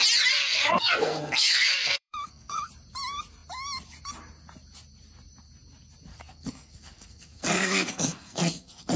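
Opens with a loud, high-pitched cry, then a dog whimpering faintly. Over the last few seconds the dog makes short growling grunts in a steady rhythm, about two a second, while it is rubbed.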